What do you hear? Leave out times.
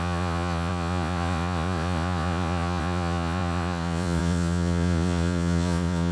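Dewulf Potato4CE self-propelled potato harvester working in the field: a steady engine hum with a noisy rattle and hiss of soil and haulm going through the machine.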